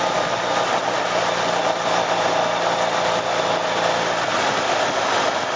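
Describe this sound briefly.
Motorcycle engine running while riding, heard from the bike, its note falling slowly as it eases off, with wind and road rush.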